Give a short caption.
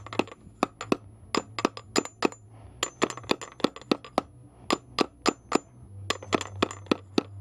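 Hammer tapping repeatedly on a seal-driver tube slid over a Yamaha Virago fork tube, driving a new fork seal down into the fork leg.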